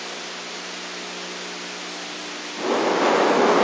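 Hiss with a steady electrical hum from old videotape audio. About three seconds in, a louder rushing noise with no pitch comes in.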